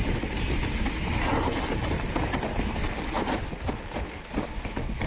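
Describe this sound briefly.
Mountain bike rolling over a rough dirt trail: continuous rattling of the bike and tyre noise, with steady wind rush on the microphone.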